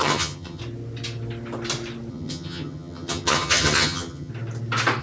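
A door being opened and closed, with several knocks and bumps, the loudest about three and a half to four seconds in, over a steady low hum.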